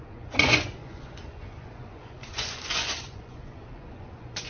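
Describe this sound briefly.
Bagels and a metal wire cooling rack being handled on a kitchen counter: four separate light knocks and clatters.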